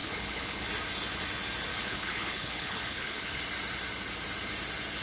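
Compressed air hissing steadily out of the opened drain valve on a truck's air brake tank, blowing out water that has collected in the tank.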